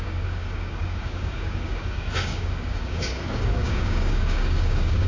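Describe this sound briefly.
Leyland Atlantean AN68/1R bus's rear-mounted Leyland O.680 six-cylinder diesel running, heard on board as a steady low drone.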